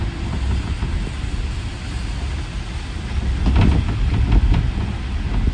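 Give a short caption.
Inside a moving city bus: a steady low rumble of the bus and its tyres on the wet road, with short rattles and knocks from the body.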